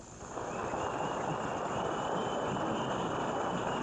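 Studio audience applauding steadily, starting about half a second in.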